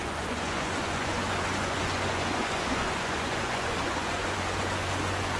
Yongfeng Rd., Tucheng Dist., New Taipei City - the stream
sound of water streams, Beside streams, Traffic Sound
Zoom H4n +Rode NT4